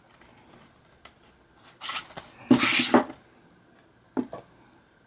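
A plastic DVD case being slid into its cardboard slipcover. A short rustle comes about one and a half seconds in, then a louder scraping slide about two and a half seconds in, and two light knocks near the end.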